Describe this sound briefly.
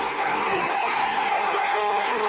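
Corded electric chainsaw cutting into clay mixed with sand.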